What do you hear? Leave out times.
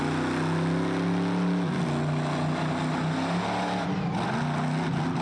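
Monster truck engine run hard under throttle, loud.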